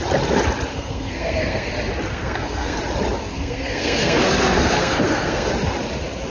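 Small waves lapping and washing up onto a sandy beach, with wind rumbling on the microphone. The wash swells louder for a couple of seconds a little past the middle.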